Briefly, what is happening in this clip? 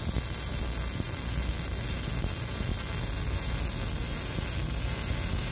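Electric arc welding running a continuous bead along a steel seam: a steady hiss from the arc with no breaks.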